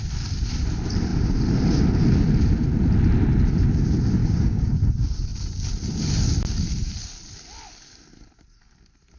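Wind buffeting the microphone and skis hissing over packed, groomed snow during a fast downhill run. The sound dies away about seven and a half seconds in as the skier slows to a stop.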